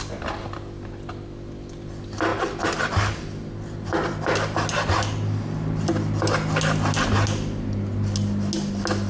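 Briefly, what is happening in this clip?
Chef's knife slicing raw chicken breast on a plastic cutting board: repeated runs of short strokes as the blade scrapes and taps the board, over a steady low hum.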